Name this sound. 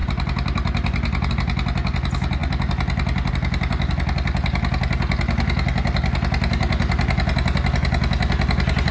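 tractor engine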